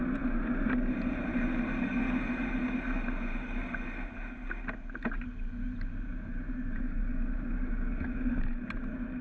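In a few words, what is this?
bicycle ride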